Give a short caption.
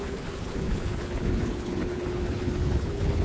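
Heavy rain drumming on a car's roof and windscreen, heard from inside the cabin.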